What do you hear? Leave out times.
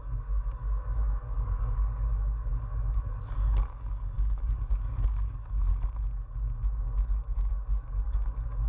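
Road bike rolling along rough country tarmac, heard through a handlebar-mounted GoPro Hero 4: a steady deep rumble of wind and road vibration on the camera, with frequent small clicks and rattles from the bike.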